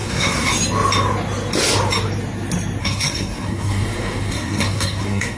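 Forks and a spoon clinking and scraping against ceramic bowls while noodles are eaten, in scattered short clicks, with one louder, noisier sound about one and a half seconds in. A steady low hum runs underneath.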